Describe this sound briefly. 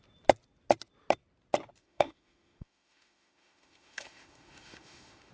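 Wood being chopped.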